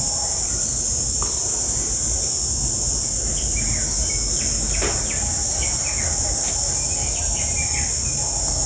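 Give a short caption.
Steady high-pitched drone of insects, crickets or cicadas.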